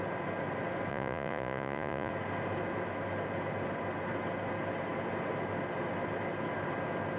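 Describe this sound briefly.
Mexpol TUB 560 center lathe running idle at a steady spindle speed, the empty chuck turning with nothing being cut. A steady whine of several high tones rides over a constant motor and headstock hum.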